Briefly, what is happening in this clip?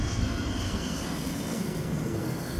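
KLM jet airliner on final approach, passing low overhead.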